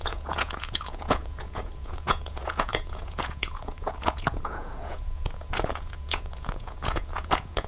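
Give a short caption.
Close-miked chewing and biting of mitarashi dango, chewy glutinous rice dumplings in a sticky sweet soy glaze, with many sharp mouth clicks throughout.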